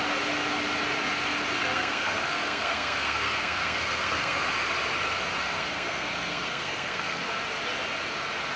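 Batch pyrolysis plant running in production: a steady mechanical hiss and hum with a constant high whine, and a lower drone that fades out about two seconds in.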